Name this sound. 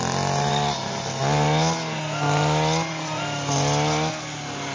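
brush cutter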